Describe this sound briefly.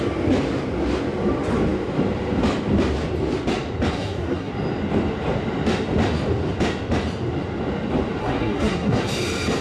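JR 211 series electric train departing and passing close by, its wheels knocking in a steady run of clickety-clack over the rail joints as it gathers speed.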